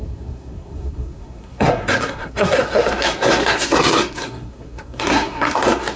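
Small clear plastic bag crinkling and rustling as it is handled and tucked into a jewelry box, in two spells of quick crackles starting about two seconds in.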